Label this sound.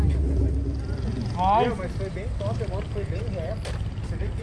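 motorcycle engine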